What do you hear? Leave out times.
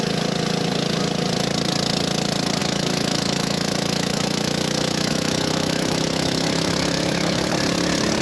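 Go-kart engine running continuously on track.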